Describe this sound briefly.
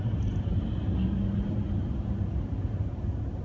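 Low rumble of engine and road noise heard inside a moving car.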